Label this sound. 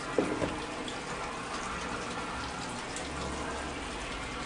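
rain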